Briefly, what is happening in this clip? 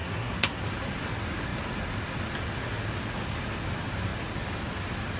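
Steady rushing noise of an Airbus A319 in flight, heard inside the cockpit.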